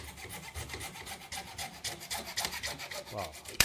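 Magic Saw hand saw rasping back and forth in rapid strokes, cutting through wood, aluminum and PVC pipe clamped together in a vise. A single sharp knock comes near the end.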